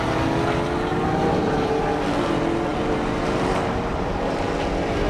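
Car engine running steadily at freeway speed with tyre and road noise, heard from inside the cabin; the engine's drone holds nearly level, sagging slightly in pitch.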